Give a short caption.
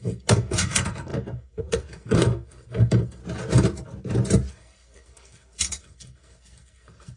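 Parts of a bathroom sink pop-up drain being handled and fitted by hand, with clicks, clinks and knocks of metal and plastic.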